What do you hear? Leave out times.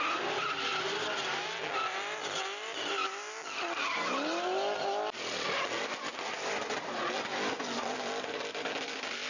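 Drift car engine revving up and down with the throttle as the car slides sideways, tyres squealing continuously on the asphalt.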